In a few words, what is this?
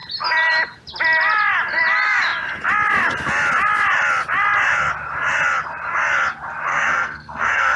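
crow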